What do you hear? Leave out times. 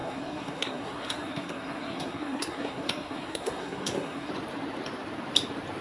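Fingers mixing rice and curry on a metal plate.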